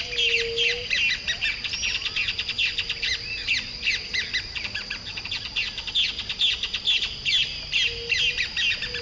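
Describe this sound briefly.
A chorus of wild birds chirping rapidly and without pause, with a steady high-pitched tone underneath.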